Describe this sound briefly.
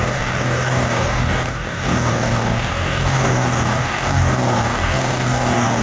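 Petrol brush cutter with a nylon-line trimmer head running at cutting speed.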